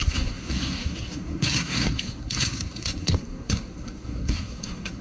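Small wood campfire crackling with scattered sharp pops and cracks, the loudest a little past halfway, along with light scraping as a stick is pushed through the embers.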